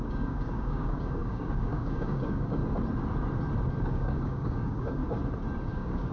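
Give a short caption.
Double-stack intermodal freight train of container well cars rolling steadily through a grade crossing: a continuous low rumble of steel wheels on the rails.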